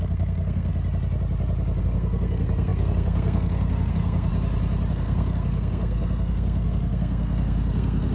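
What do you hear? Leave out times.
Yamaha MT-10 SP's 998 cc crossplane inline-four engine idling steadily through an exhaust with the catalytic converter removed.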